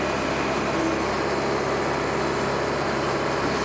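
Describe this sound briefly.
Cat 215 excavator's diesel engine running steadily under load as the boom and bucket work, its hydraulics adding steady tones that shift as the arm moves.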